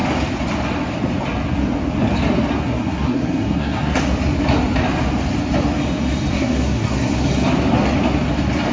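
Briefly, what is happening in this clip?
Heavy diesel engine of an armoured bulldozer running under load, with scattered clatter and crashes of debris.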